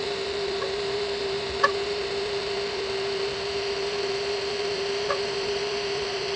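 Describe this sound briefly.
TIG welding arc burning: a steady buzzing hum over a hiss.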